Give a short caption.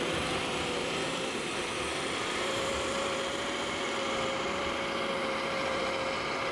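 1/14-scale radio-controlled trucks running.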